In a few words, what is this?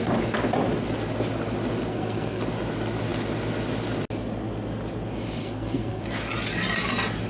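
cooking pot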